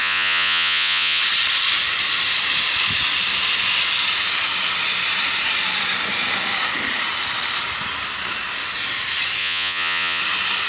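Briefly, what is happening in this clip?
Motorised toy train running on a plastic track: a steady, high hissing whir of the locomotive's small motor and wheels.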